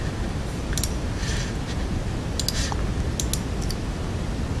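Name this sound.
computer mouse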